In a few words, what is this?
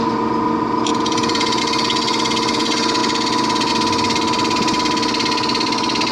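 wood lathe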